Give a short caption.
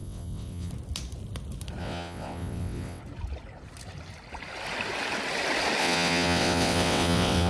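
Wood fire crackling faintly.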